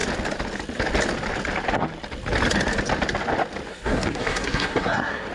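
Mountain bike riding fast down a dirt trail: tyres crunching over the ground, with a run of knocks and rattles as the bike hits bumps.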